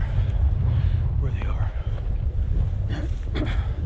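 Strong wind buffeting the camera microphone, a heavy low rumble despite the windscreen.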